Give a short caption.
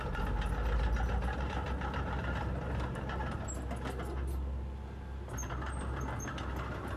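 Diesel engine of a Komatsu D20P mini bulldozer running steadily.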